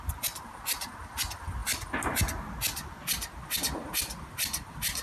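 A person's rapid, rhythmic forceful breathing: short, sharp puffs of breath about three a second, the cleansing breath of a meditation exercise.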